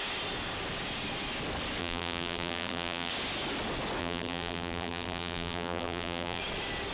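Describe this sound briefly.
Double-stack container well cars of a CSX freight train rolling past close by: a loud, steady rolling noise of steel wheels on the rails.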